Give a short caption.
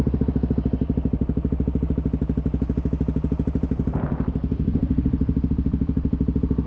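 2020 Suzuki DR-Z400S single-cylinder four-stroke running through an MRD Z-Pro exhaust with the quiet baffle fitted.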